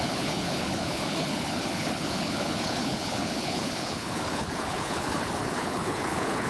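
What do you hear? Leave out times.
Steady rush of fast-flowing stream or waterfall water.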